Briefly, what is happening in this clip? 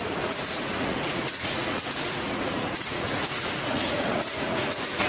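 Automatic bottle screen-printing and hot-stamping line running.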